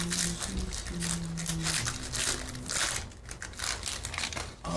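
Foil wrapper of a Bowman baseball card pack crinkling and tearing as hands rip it open and slide the stack of cards out, in a run of short crackly rustles.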